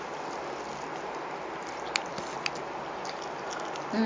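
Eating by hand: a few faint clicks and smacks of chewing chicken over a steady background hiss, with a brief wordless voice sound near the end.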